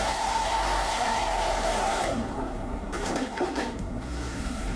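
Electric shaver running with a steady whine as it shaves a head down to the bare skin, switched off a little over two seconds in. A few light knocks and handling sounds follow.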